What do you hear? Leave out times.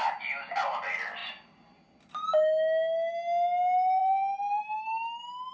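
Fire alarm voice evacuation system playing an EST-style message through speaker-strobes: a slow whoop tone sweeping up in pitch, a recorded voice announcement that is a little staticky.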